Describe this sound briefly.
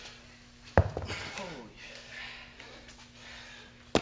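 Heavy exhaled breaths from exertion during weight swings.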